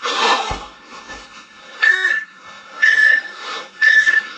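Workout interval timer beeping: three short, high, evenly pitched beeps a second apart, a countdown to the next work interval. A short burst of noise with a low thump comes in the first second, before the beeps.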